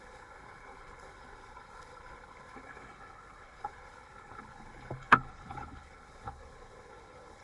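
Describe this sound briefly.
Underwater ambience: a boat's engine drones through the water as a steady hum with slowly wavering tones.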